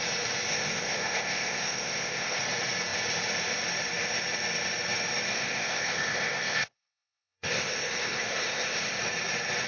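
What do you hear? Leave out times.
Gas preheating burner for an aluminothermic (thermite) rail weld, burning with a steady rush as it heats the rail ends inside the mould. A thin, high, steady whistle sits over the rush.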